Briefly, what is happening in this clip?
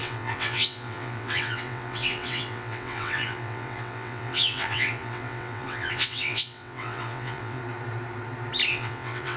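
Budgerigars chirping and squawking in clusters of short, sharp calls, with quieter stretches between, over a steady low hum.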